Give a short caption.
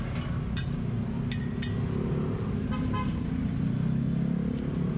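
Steady street traffic, mostly a low engine-and-tyre rumble.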